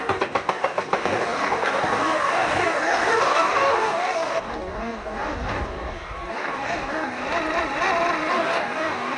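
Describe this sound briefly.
Electric motor and gearbox of a scale RC 4x4 truck whining, the pitch rising and falling with the throttle as its tyres churn through thick mud.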